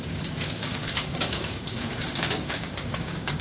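Sheets of paper rustling and crinkling close to a podium microphone, in short irregular crackles over a low room hum.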